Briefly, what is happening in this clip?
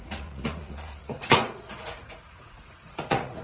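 Clatter of a metal baking tray being handled over a fire pit, with a run of sharp metallic knocks.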